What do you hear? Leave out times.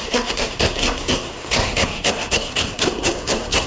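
Granular bonsai substrate being worked into a pot around a root ball.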